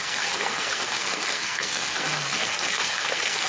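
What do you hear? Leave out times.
Small mountain stream running over rocks: a steady rush of flowing water.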